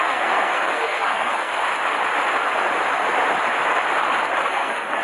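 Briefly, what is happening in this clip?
Sea swell washing over and breaking against rocks: a steady rushing of white water with no separate wave crashes standing out.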